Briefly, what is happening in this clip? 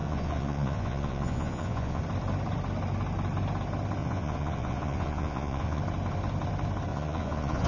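Diesel engines of a Swaraj 744 FE tractor and a JCB backhoe loader running steadily, with a low, even drone.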